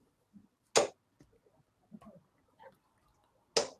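Two darts striking a bristle dartboard, two short sharp hits about three seconds apart.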